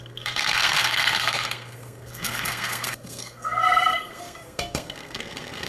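Hazelnuts rattling in a dry stainless steel pan as it is shaken to toast them: a loud burst of rattling, then a shorter, softer one. A brief ringing tone comes about four seconds in, followed by a single click.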